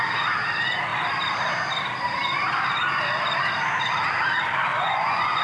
McKinney Falls State Park, TX, USA - Midnight Coyotes
Recorded with a pair of DPA 4060s and a Marantz PMD661